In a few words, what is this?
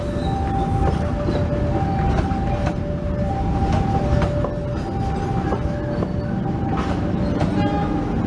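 level crossing alarm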